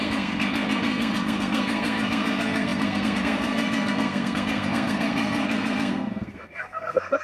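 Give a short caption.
Two-stroke chainsaw running steadily at high revs.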